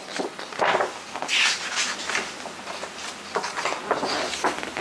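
Paper and cardboard of a box set's printed inserts being handled: rustling and shuffling with several sharp taps and clicks, the loudest a knock about a second in.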